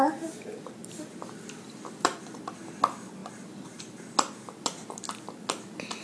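A baby chewing a mouthful of mashed banana and smacking his lips: soft, irregular wet clicks about twice a second, after a brief hum right at the start.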